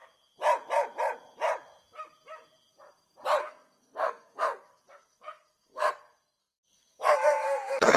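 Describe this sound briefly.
A dog barking in short, irregular bursts, sometimes single barks and sometimes quick runs of several.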